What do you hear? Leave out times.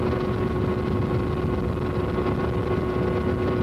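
Steady helicopter engine drone heard from inside the cabin, with a constant whine over it.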